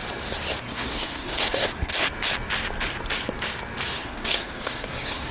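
Close-miked eating of a steamed blue crab, biting and sucking on the shell: a run of small crunchy cracks and wet clicks, busiest from about one and a half to three seconds in.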